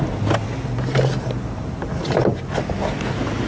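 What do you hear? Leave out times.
Clicks and thumps of a car's interior fittings being handled: the glove box lid and the sun visor with its lit vanity mirror cover.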